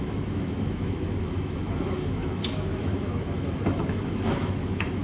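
Steady low mechanical hum of the room, with a few short sharp clicks and smacks of someone eating by hand, about two and a half seconds in and again near the end.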